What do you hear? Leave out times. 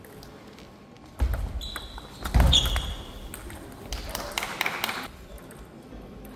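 Table tennis rally: the plastic ball clicking off paddles and the table.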